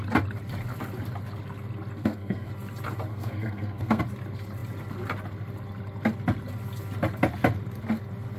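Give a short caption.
Sempa automatic orange juicer running and squeezing oranges: a steady motor hum with irregular clacks and knocks, several in quick succession late on.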